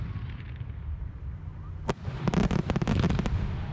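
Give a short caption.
Daytime firework display: a dense, continuous crackle of many small sharp reports from crackling stars falling out of colour-smoke shells.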